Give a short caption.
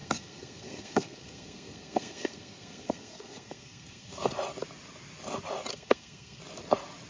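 Knife cutting raw meat on a wooden cutting board: irregular knocks of the blade against the board, with short scraping slices in between.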